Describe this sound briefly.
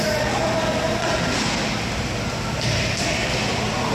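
Inline hockey play on a sport-tile rink: scattered sharp knocks and thuds of sticks on the puck and the puck striking the boards, with indistinct shouts from players and a steady low hum from the building.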